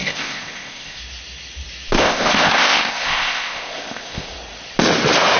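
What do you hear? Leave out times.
Consumer multi-shot fireworks cake ('Fight Fire With Fire', 8 shots, shooting flaming balls) firing shot after shot.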